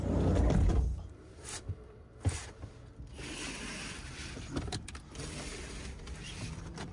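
Camper van door pulled open and shut with a heavy thud about half a second in. Then scattered clicks and knocks as the pleated blinds over the cab windows are drawn back.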